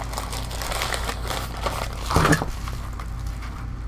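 Packaging crinkling and rustling faintly as a small part is handled and turned over in the hands, with a brief murmur from the man about two and a half seconds in.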